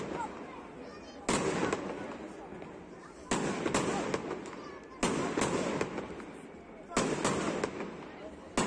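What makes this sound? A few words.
fireworks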